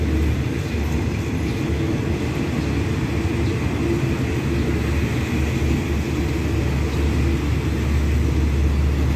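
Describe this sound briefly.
State Railway of Thailand passenger train rolling slowly along the platform, its coaches passing one after another over a steady low drone.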